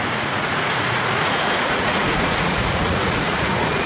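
Wind blowing across a camcorder microphone: a steady rushing hiss that swells about two seconds in and eases off toward the end.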